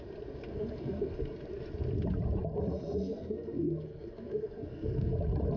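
Muffled underwater rumble and gurgling from scuba divers' regulator exhaust bubbles, picked up by a submerged camera.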